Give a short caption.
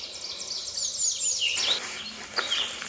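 Several songbirds singing and chirping in spring woodland, over footsteps on a dirt trail.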